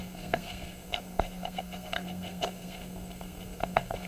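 Scattered light clicks and small scrapes from a homemade magnet wheel and its loose magnet being handled and moved, at an irregular pace, over a steady low hum.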